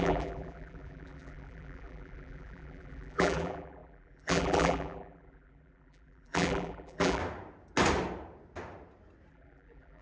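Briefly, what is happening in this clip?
Handgun shots fired in an indoor shooting range, about ten in uneven groups of one to three, each cracking sharply and ringing off briefly in the range's echo.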